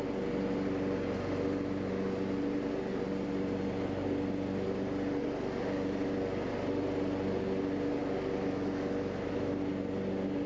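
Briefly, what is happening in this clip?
Craftsman riding mower's 15.5 hp single-cylinder Kohler Command engine running steadily as the tractor drives along, turning freely now that the deck belt is fitted correctly.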